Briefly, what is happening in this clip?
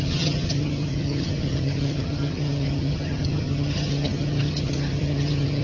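Vehicle engine and road noise heard from inside the cab while driving at steady speed, a continuous low drone.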